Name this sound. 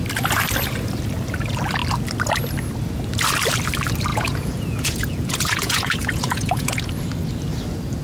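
water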